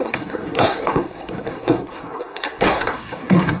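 Clear plastic clamshell strawberry container being handled and pried open: about half a dozen sharp plastic clicks and snaps at irregular intervals, the loudest about three and a half seconds in.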